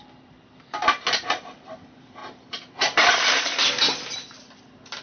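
Glass clinking, then shattering: the glass panel of a bioethanol fireplace breaking, with a few sharp clinks about a second in, about a second and a half of crashing, tinkling glass around three seconds in, and a couple of small clinks near the end.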